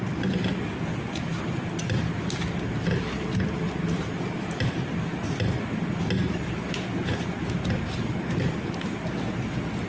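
Chicken pieces being dredged by hand in dry flour on a plate: irregular soft taps and pats, roughly one a second, as the pieces are pressed and turned in the coating, over a steady low hum.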